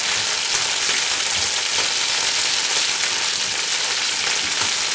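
Chicken pieces frying in oil in a nonstick pan on an electric stove: a steady, dense crackling sizzle.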